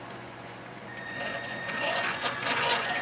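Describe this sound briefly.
Handheld drill with a clutch-ring chuck running a small bit through a punched hole in thin stainless steel sheet, rounding it out: a steady motor whine with the bit grinding on the metal.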